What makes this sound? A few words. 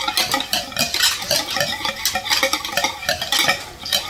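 whisk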